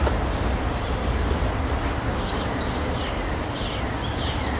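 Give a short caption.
Birds chirping.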